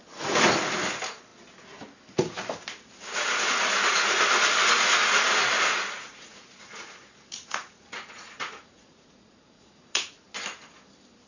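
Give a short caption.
Chunks of chopped charcoal clinking and rattling against each other in scattered clicks. There are three long spells of dense rattling and scraping as the charcoal is scooped with a plastic scoop and worked across a wooden sorting screen.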